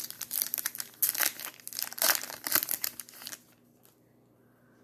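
Foil wrapper of a Topps Chrome baseball card pack being torn open and crinkled by hand: a dense run of crackles and rustles that stops about three and a half seconds in.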